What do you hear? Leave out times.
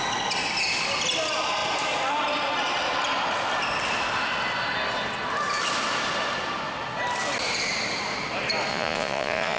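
Badminton rackets striking a shuttlecock during a rally: repeated short, sharp pops at irregular intervals, with voices in a large sports hall around them.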